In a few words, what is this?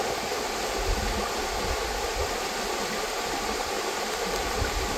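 river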